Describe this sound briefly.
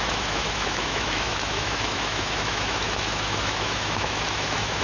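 Steady rain falling on a forest canopy: an even hiss of drops on leaves, with scattered louder single drops pattering close by.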